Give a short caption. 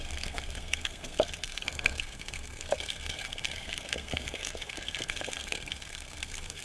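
Underwater sound picked up by a submerged camera.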